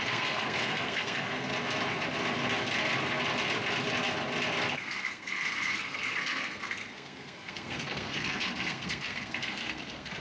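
Steady hiss of heavy rain and rushing floodwater, with voices talking over it; the sound changes abruptly about four and a half seconds in.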